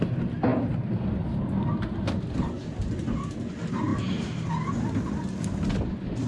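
Steady low rumble of the boat's engine running, with a few sharp clicks and knocks on deck.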